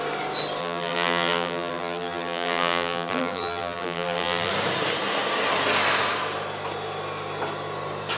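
Industrial sewing machines in a workroom: a steady motor hum with bursts of whirring stitching as the machines are run, and a few sharp clicks near the end.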